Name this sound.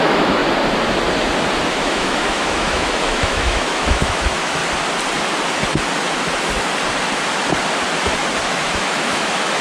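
creek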